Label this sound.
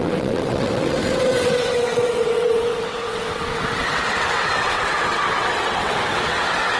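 freight train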